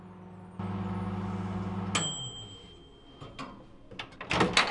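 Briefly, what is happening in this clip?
A dial-timer microwave grill oven humming as it runs.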